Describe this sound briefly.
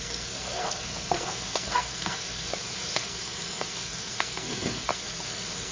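Beef, shrimp and vegetables sizzling steadily in a frying pan while a utensil stirs them, with scattered clicks and knocks of the utensil against the pan.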